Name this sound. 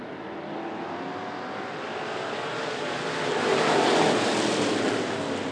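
race car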